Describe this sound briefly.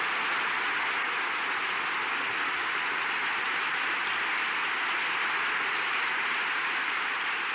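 Crowd applause.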